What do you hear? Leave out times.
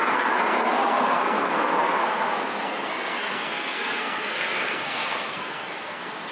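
An aircraft passing over.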